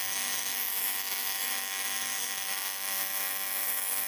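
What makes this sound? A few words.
TIG welder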